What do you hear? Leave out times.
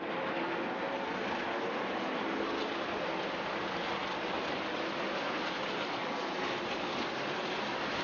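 A field of NASCAR Camping World Truck Series race trucks running on track, their V8 engines blending into one dense, steady drone of many engines at once.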